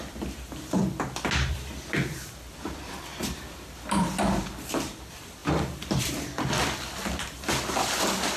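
Household handling sounds in a small tiled bathroom: scattered knocks and bumps, as of a door or cupboard and objects being moved. Over the last few seconds there is a soft rustle from a plastic-wrapped pack of bath towels being handled.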